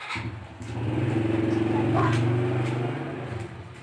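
An engine running loudly close by, with a steady low hum. It comes in about a third of a second in, swells to its loudest around the middle, then fades away near the end.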